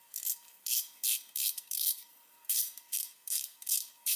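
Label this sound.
ratchet wrench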